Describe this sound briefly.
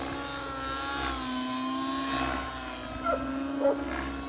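Nitro-powered RC helicopter in flight: the engine and rotor make a steady whine whose pitch wavers up and down as it manoeuvres.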